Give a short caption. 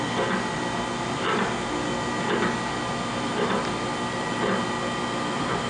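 Supertec STP-618CII surface grinder running with a steady machine hum and whine.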